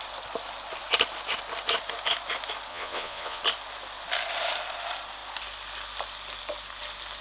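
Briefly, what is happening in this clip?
Sliced champignon mushrooms and onion sizzling in butter and oil in a frying pan.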